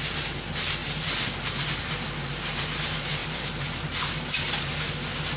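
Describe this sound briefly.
Kitchen sounds while cooking: a steady low hum under a hiss with irregular rustling and light knocks.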